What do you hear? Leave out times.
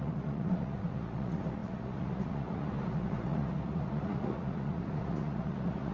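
Running noise inside a JR West 221 series electric train's motor car, with a steady low hum from its MT64 traction motors over the wheel and rail noise. Air-conditioning noise mixes in.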